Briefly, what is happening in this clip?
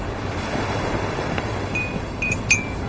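Metal teaspoon clinking against the inside of a white porcelain coffee cup while stirring: about eight light clinks, unevenly spaced, each with a short bright ring.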